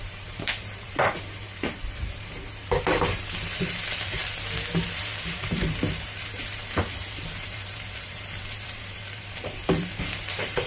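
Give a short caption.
Chicken, onions and green peppers sizzling in a frying pan while a wooden spoon stirs them. Sharp knocks of the spoon against the pan come now and then.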